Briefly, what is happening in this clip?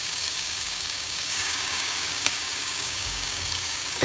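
Tomato wedges and garlic sizzling in oil in a stainless steel frying pan, with a steady high hiss.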